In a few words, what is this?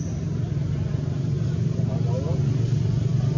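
engine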